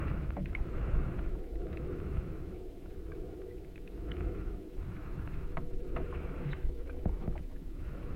Suezkade, Den Haag - hydrophone rec at a floating dock
Mic/Recorder: Aquarian H2A / Fostex FR-2LE
The Hague, The Netherlands, 22 April 2009, 15:40